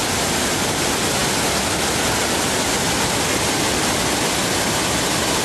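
Swollen mountain stream in spate after heavy rain, white water rushing over rock slabs and boulders: a steady, dense rush of water with no breaks.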